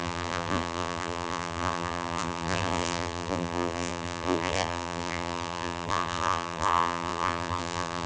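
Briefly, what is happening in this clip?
Irregular small clicks and taps as screws are worked into the plastic bezel of a motorcycle headlight guard.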